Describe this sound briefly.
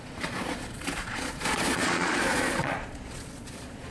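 Plastic cling wrap crinkling as it is handled and pressed over raw chicken breasts.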